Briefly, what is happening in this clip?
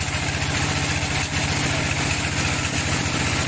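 Large band sawmill running steadily, its blade ripping lengthwise through a big log: an even low machine drone under the noise of the cut.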